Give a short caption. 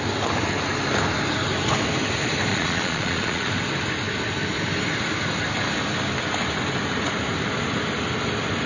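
Toyota Tundra pickup idling with a steady running noise, with a few faint clicks over it.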